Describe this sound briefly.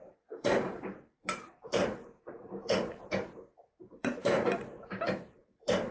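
Close-up eating noises.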